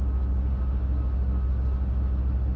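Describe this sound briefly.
Shacman X3000 heavy truck's diesel engine heard from inside the cab, a steady low drone whose pitch slowly climbs as the fully loaded truck pulls along.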